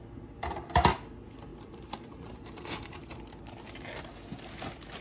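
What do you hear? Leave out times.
A spoon scraping and clinking against an emptied tin can and a glass baking dish as cherry pie filling is scraped out and spread. Several sharp knocks stand out over quieter scraping.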